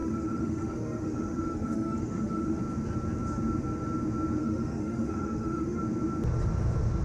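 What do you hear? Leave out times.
Steady cabin noise inside a Boeing 777-236ER on descent: engine and airflow rumble with a thin steady high tone.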